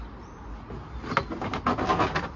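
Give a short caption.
Clanking and rattling of a steel trolley jack being carried and rolled into place under the rear of the car.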